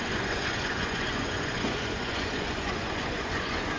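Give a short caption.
A locomotive-hauled passenger train rolling away along the track: a steady rumble of its coaches' wheels on the rails.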